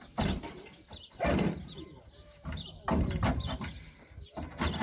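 A handful of metallic clunks and scrapes as a new water pump is worked into place against a Ford 3000 tractor engine block by hand, the loudest about one and a half seconds in.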